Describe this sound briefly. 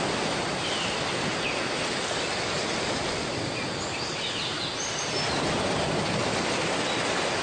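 Ocean surf washing onto a sandy beach.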